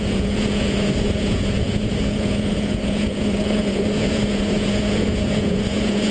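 WaveRunner personal watercraft engine running at a steady speed, one even drone that holds its pitch, with water and wind rushing past.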